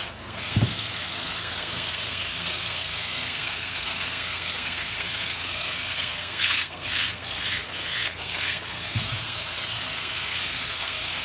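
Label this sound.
steam iron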